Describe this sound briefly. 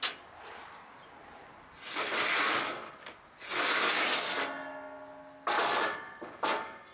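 Steel crank-handle trailer stabilizer jack being wound down, a long run of rapid rattling clicks.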